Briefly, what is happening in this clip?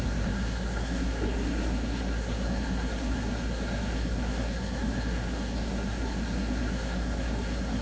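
Steady low mechanical hum that does not change.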